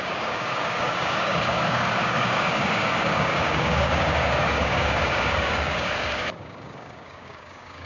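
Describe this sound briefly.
Scania P270 plough truck's diesel engine running as the truck drives, ploughing snow.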